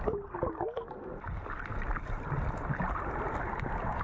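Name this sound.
underwater water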